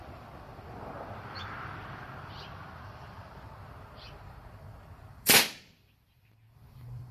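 Custom .45 calibre big-bore dump-valve air rifle firing a single shot about five seconds in: one sharp crack that dies away within a fraction of a second, from a chamber charged to about 1,200 psi. Before it, a steady low hiss.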